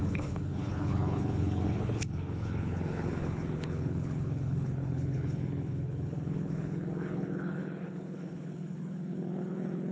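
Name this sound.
engine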